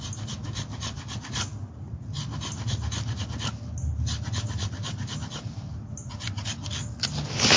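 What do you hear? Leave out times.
Knife blade scraping and rasping into pine bark and wood, cutting a notch for sap, in rapid continuous strokes broken by a few short pauses.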